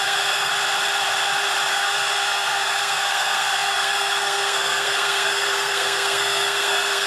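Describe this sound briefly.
Double-spindle CNC wood-turning and carving lathe running: the carving spindles give a steady high whine over the hiss of wood being cut as a stair baluster is turned.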